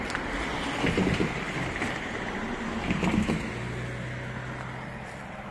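A car passing on a nearby road: a rushing sound that swells, peaks in the middle and fades away, with a low steady hum near the end.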